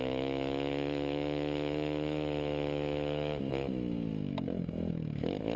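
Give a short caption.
Honda CRF150F dirt bike's four-stroke single-cylinder engine running hard at high revs, held in a low gear because an upshift would bog it down on the rough track.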